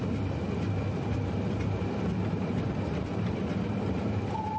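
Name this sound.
steam whistle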